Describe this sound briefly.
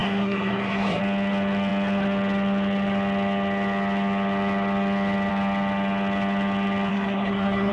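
Small engine running loud and steady at a constant high speed, its pitch unchanging.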